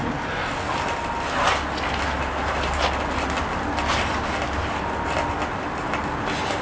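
Small kindling fires of birch bark and wax-soaked egg carton burning faintly under split logs, with scattered sharp crackles and pops over a low steady rumble. A bird calls faintly in the background.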